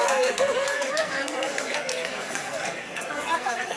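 Several people talking and calling out over one another, with one voice holding a long, wavering call through the first two seconds.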